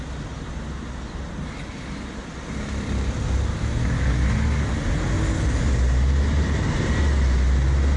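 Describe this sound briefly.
Traffic noise with a heavy low rumble, heard from a car waiting at a junction.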